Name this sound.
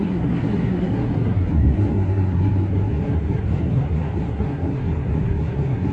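diesel engine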